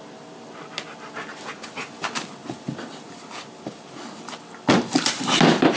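Black Labrador retriever panting, with faint small clicks and rustles. About four and a half seconds in comes a louder burst of knocks and scraping as she paws at the books on a bookcase shelf, going after a stuck tennis ball.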